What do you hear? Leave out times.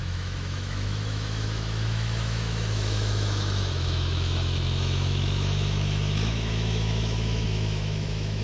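Heavy diesel engine running under changing load, its pitch stepping up and down several times.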